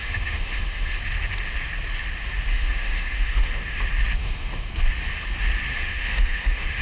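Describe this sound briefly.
Wind buffeting a GoPro's microphone while a windsurf board planes across choppy water, its hull hissing over the surface.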